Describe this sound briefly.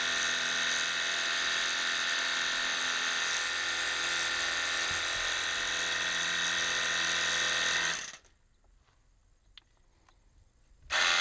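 Cordless battery-powered pressure washer's pump running with a steady whine and the hiss of the water jet through a turbo nozzle.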